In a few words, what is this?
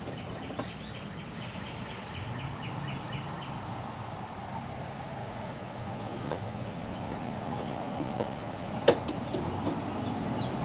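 outdoor ambience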